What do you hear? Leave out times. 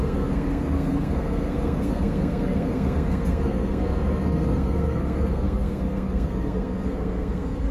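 Mercedes-Benz O405NH city bus heard from inside the passenger cabin: the rear-mounted engine and running gear give a steady low rumble.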